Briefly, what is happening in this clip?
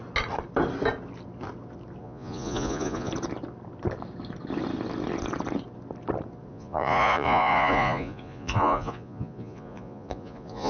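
Close-miked eating: chewing and crunching of raw squid and crisp vegetables from a cold spicy mulhoe, with many small mouth and chopstick clicks and sips of the broth.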